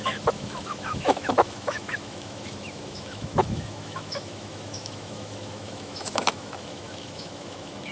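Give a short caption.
A flock of 11-week-old chickens calling.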